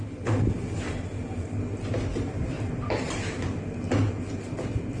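Wooden spatula stirring and scraping mashed potato filling in a non-stick kadai, with a few soft knocks of the spatula against the pan. A low steady hum underneath.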